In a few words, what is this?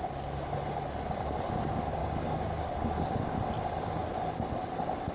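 machine hum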